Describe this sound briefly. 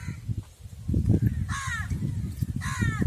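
Water sloshing and splashing in a plastic tub as a pigeon is dunked and rubbed under the water by hand.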